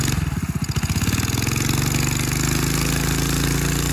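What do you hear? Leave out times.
Small engine of a homemade drift cart running at high revs.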